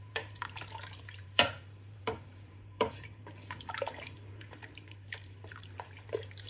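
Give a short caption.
Liquid in a cooking pot of mutton and chana dal curry: irregular wet plops, drips and small splashes, with a low steady hum underneath.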